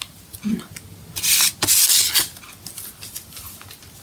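Foil booster-pack wrappers crinkling as the packs are handled, in two short bursts about a second and a half and two seconds in.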